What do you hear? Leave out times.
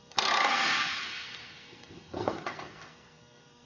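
Pneumatic rivet gun with a flush rivet set driving flush rivets into a sheet-metal patch against a bucking bar.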